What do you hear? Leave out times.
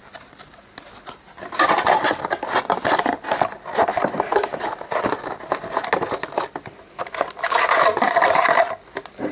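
A trading-card pack's plastic wrapper being torn open and crinkled.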